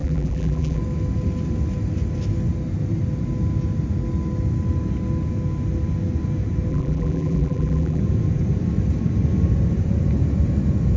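Airliner's jet engines and rolling rumble heard from inside the cabin while the plane moves along the ground: a steady low rumble with a steady hum, slowly growing louder in the second half.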